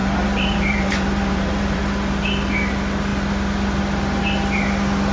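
Steady low machine hum on a night street, with a short two-note falling chirp that repeats about every two seconds and a single click about a second in.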